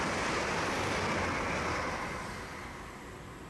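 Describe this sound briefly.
A train passing on the line.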